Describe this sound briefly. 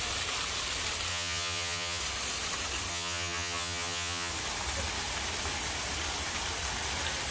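Water-wall fountain: sheets of water running down tall panels and splashing into a basin, a steady rushing hiss.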